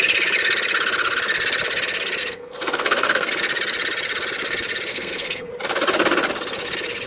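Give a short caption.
Wood lathe running while a gouge cuts into the foot of a spinning wood-and-resin vase: a harsh, hissing scrape of the tool on the work over a steady motor hum. The sound is broken by a few short gaps.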